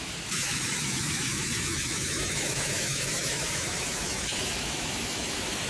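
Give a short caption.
Heavy water pouring and spraying through a collapsed ceiling into a flooded apartment.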